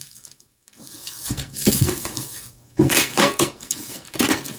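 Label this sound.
cardboard box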